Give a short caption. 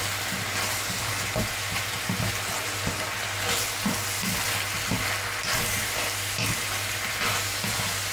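Bell pepper, pork and garlic sizzling in hot oil in a stainless steel wok, with a wooden spatula stirring and scraping against the pan in frequent short strokes. A steady low hum runs underneath.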